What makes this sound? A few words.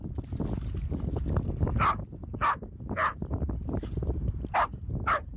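dog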